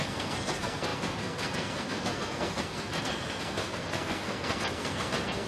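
HO scale model freight cars, autoracks and a caboose, rolling along the track on a model trestle bridge: a steady rumble of small wheels thick with rapid fine clicks.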